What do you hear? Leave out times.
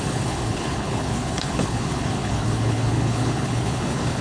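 A car moving slowly, heard from inside the cabin: a steady low engine and road hum.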